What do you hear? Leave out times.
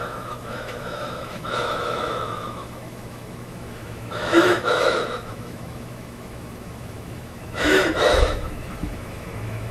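A young man crying softly.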